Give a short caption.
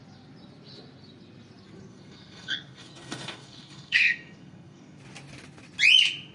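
Small parrots giving short, shrill calls.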